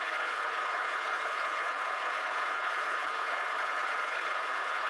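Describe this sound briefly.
Warco Major GH geared-head milling machine running steadily as a twist drill cuts down through a clamped metal plate, throwing off curled chips. It makes a steady whine with no change in pitch.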